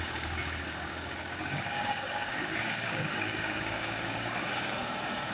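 Tractor diesel engine running steadily under load, straining to free a tractor stuck with its rear wheel dug into wet sand.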